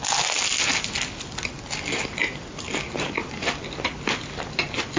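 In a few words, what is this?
pastry eating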